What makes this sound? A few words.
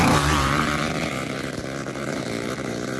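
ATV engine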